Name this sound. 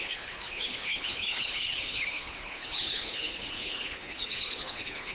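birds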